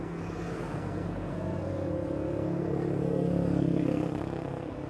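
A motor vehicle engine running with a steady low hum that grows louder to a peak about three and a half seconds in, then fades.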